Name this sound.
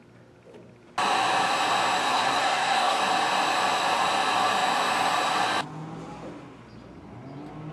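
heat gun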